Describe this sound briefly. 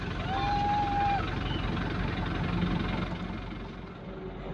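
Hino 500 hook-lift garbage truck's diesel engine running while its hydraulic arm holds the container tipped to unload, with clanks and rattles of metal.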